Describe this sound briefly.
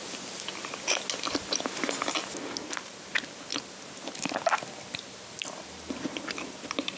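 Close-up eating sounds: quiet chewing of a spoonful of tiramisu, with many small wet clicks and smacks.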